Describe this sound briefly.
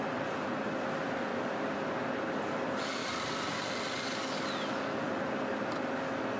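Jigsaw cutting the legs off a composite paver clamped in a vise, over a loud steady machine hum.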